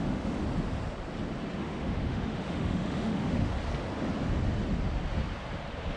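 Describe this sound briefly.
Rough sea waves surging and breaking on rocks, with wind buffeting the microphone; the rush swells and eases in waves.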